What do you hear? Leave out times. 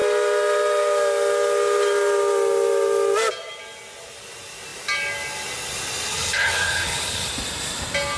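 Tweetsie Railroad #12 steam locomotive blowing its steam whistle.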